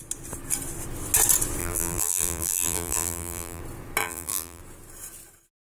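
Metal cake tin clinking and rattling as it is dusted with flour from a plastic sieve and handled, a string of sharp taps, loudest about one and a half to three seconds in; the sound cuts off suddenly near the end.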